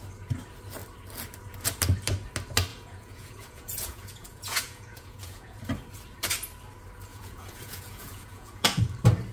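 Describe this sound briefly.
Dishes and utensils clinking and knocking at irregular intervals, with a faint steady hum underneath.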